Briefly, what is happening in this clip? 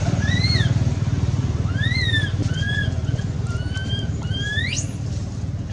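Macaque coo calls.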